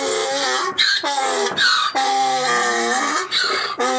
Sound effects > Animals
Donkeys - Two Donkeys Braying, Close Perspective
Recorded using an LG Stylus 2022, these donkeys in a trailer braying